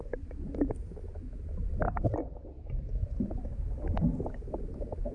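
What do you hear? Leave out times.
Muffled underwater sound from a submerged camera.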